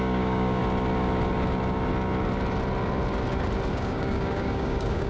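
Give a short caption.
Can-Am Outlander 850 XMR's V-twin engine idling, with an indistinct voice over it at times.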